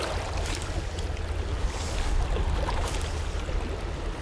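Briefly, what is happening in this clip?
Steady rush of fast-flowing river water below a dam, with wind rumbling on the microphone.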